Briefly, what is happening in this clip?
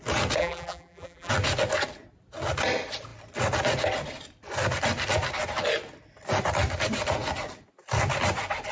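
Kitchen knife slicing half a head of Napa cabbage on a wooden cutting board.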